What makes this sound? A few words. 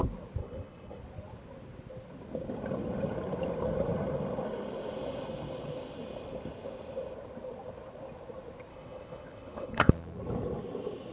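scuba bubbles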